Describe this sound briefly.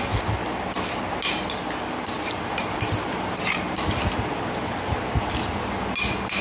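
A spoon clinking and scraping against a small ceramic bowl while stirring a chilli-lime dressing, with a handful of scattered clinks.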